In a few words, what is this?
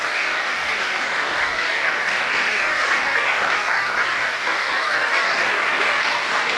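applause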